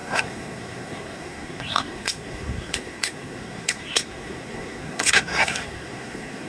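Eggs being cracked with a kitchen knife: sharp taps of the blade on the eggshells, mostly in pairs about a third of a second apart, with a short cluster of cracks a little after five seconds in.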